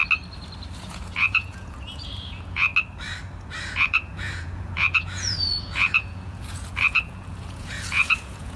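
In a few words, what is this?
frog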